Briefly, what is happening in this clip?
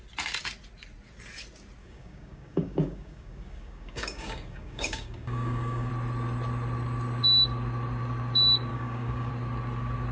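Kitchen prep sounds: a metal spoon clinking and tapping against a glass jug and bowl while ingredients are mixed and eggs are beaten.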